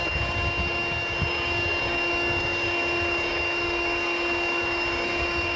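Ryobi 18V ONE+ cordless high-volume power inflator (P738) running steadily, a constant motor whine over rushing air. It is blowing air through a hole drilled in the electric unicycle's shell onto the exposed heat sinks to cool the overheating controller board.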